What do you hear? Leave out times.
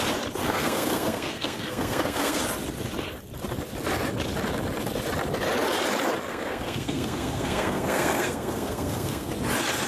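Wind buffeting the camera microphone as it follows a snowboarder at speed, mixed with the board sliding and scraping over snow, in uneven surges.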